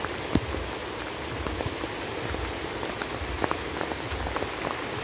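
Steady rain falling on a river's surface, with many scattered sharp taps of single drops landing close by.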